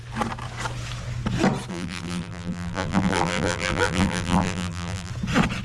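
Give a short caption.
A farrier's rasp filing a horse's hoof in bursts of quick scraping strokes, with short pauses and a few sharp knocks between them, during a hoof trim.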